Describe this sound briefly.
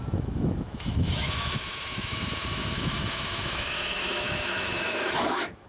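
Cordless drill with a 15/64-inch bit drilling through sheet-metal chimney flashing, making a high steady whine.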